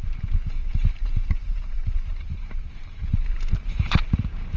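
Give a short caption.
Full-suspension mountain bike (2017 Yeti SB5) ridden over a rough dirt trail.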